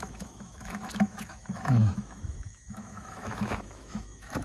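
Collapsible mesh net trap being handled and shaken out over a plastic bucket: scattered clicks and knocks of its wire frame and netting. There is a brief low voice sound about two seconds in, and a steady high insect chirr underneath.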